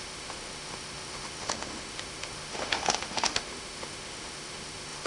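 A crunchy molasses spice cookie being chewed: scattered crisp crunches, bunched together about two and a half seconds in.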